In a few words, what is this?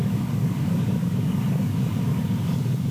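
ambient rumble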